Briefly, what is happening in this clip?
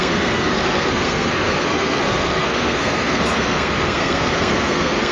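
Steady, even hiss with no other sound: the background noise of a lecture recording.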